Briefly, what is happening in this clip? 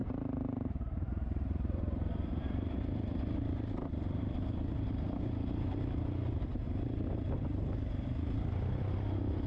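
Yamaha YZ450FX dirt bike's single-cylinder four-stroke engine running under way on a trail, its revs rising and falling with the throttle.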